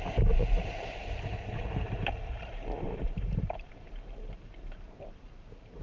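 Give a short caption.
Muffled underwater water noise against a camera housing mounted on a speargun.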